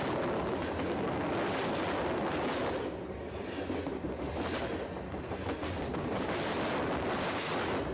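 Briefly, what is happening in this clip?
Union Pacific freight cars rolling directly over the trackbed: steel wheels on the rails rumbling and clattering.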